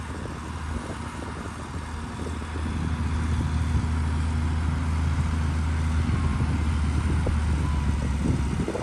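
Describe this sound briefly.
Liugong B160C crawler bulldozer's diesel engine working under load as it pushes a mound of soil. The low engine drone swells in long stretches and eases briefly between them, with scattered knocks.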